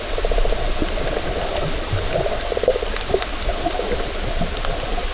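Muffled underwater rumble and gurgle of water moving around a camera held below the surface, with faint scattered clicks.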